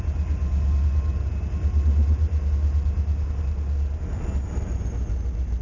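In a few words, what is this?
train horn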